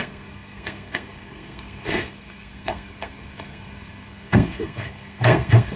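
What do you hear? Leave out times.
Scattered soft taps of hands patting and shaping a ball of dough.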